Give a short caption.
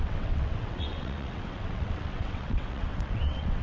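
Outdoor background noise: a steady low rumble.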